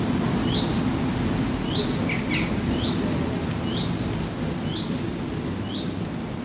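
A small bird giving a short, high chirp about once a second, over a steady low rumble.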